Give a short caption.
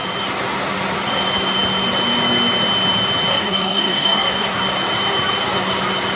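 Metal lathe starting up and running while its tool bit machines the gunmetal bush bearing pressed into a starter motor's end housing.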